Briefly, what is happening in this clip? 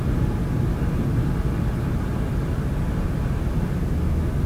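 A steady low rumble that stays even throughout, with no beat, voice or distinct events.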